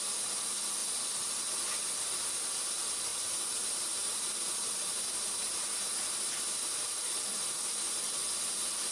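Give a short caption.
Compressed air hissing steadily from an air-hose nozzle as it blows sawdust off a CNC router table.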